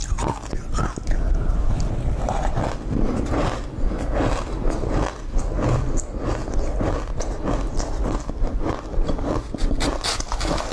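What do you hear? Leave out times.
Close-miked crunching and chewing of shaved ice, with dense, irregular crackles as each mouthful is bitten and ground.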